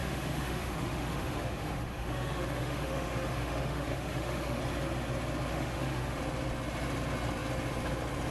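CAT D5K2 XL crawler dozer's four-cylinder turbo diesel (Cat C4.4) running steadily under load as the dozer pushes dirt up a slope, with the deep, even engine note over a wash of track and machinery noise.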